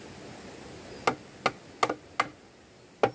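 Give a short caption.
A hand tool striking over and over.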